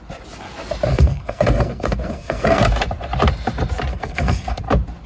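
Plastic lower steering-column shroud being handled and fitted into place: irregular clicks and knocks of plastic against plastic, with scraping and rustling in between.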